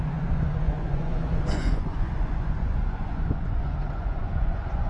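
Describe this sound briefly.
Street noise heard from a moving Segway Mini.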